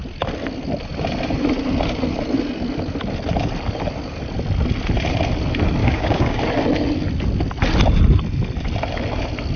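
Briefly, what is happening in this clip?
Trek Fuel full-suspension mountain bike ridden down a dirt singletrack trail: tyres rolling over the dirt under a steady rushing noise, with frequent knocks and rattles as the bike hits bumps.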